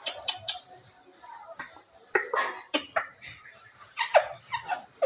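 Indian ringneck parrot tapping and clicking its beak on a smartphone screen, a string of short sharp taps. In the last second or so it gives several short, soft calls that slide down in pitch.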